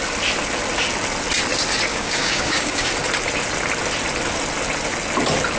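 Chicken karahi simmering in a metal karahi: a faint steady sizzle with scattered pops and spits, the sharpest about one and a half seconds in and another near the end.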